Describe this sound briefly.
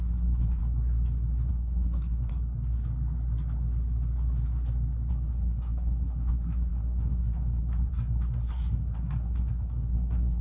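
Steady low background hum, unchanging throughout, with faint scattered small clicks over it.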